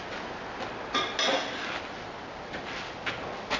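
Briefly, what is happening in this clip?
A sand mould being knocked out of a metal moulding box over a steel bin.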